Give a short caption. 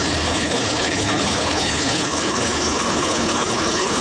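Tu-95MS bomber's four Kuznetsov NK-12 turboprop engines with contra-rotating propellers running, in several cut-together takes. The first is a high steady turbine whine.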